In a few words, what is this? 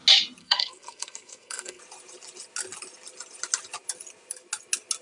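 whisk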